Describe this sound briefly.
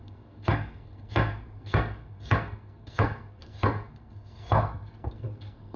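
Chef's knife slicing vegetables, onion among them, on a wooden cutting board.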